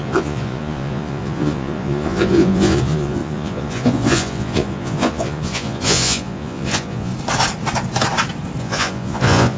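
Kitchen utensils and pots being handled at a stove: scattered light knocks and clinks, with a brief hiss about six seconds in and a heavier knock near the end.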